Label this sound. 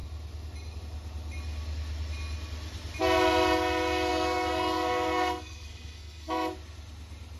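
train horn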